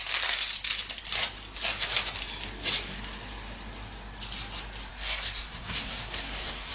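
Kitchen knife cutting through a toasted bread sandwich on a wooden board: a series of crisp, scraping, crunchy strokes as the blade saws through the toast crust.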